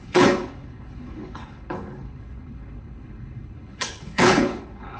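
Plastic water bottle flipped and landing with a sharp knock on a stone tabletop, once about a third of a second in and again near the end, where a lighter knock is followed quickly by a louder one.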